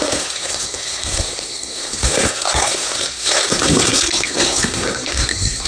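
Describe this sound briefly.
Shallow floodwater sloshing and splashing quietly as someone wades through it.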